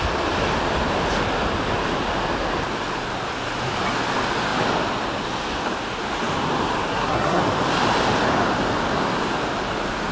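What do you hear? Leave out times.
Small sea waves washing against the shore, mixed with wind on the microphone.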